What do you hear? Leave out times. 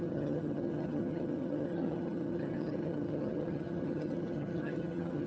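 Steady cabin noise inside a Boeing 737-700 taxiing after landing. The constant hum and whine of its CFM56-7B engines at idle is heard through the fuselage, with faint voices beneath.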